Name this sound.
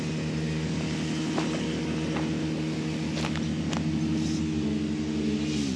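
engine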